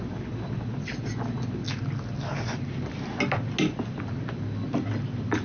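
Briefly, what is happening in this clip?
Chow mein noodles being eaten close to the microphone: slurping and chewing.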